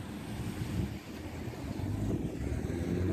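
A motor vehicle's engine running nearby, a steady low rumble with a faint hum.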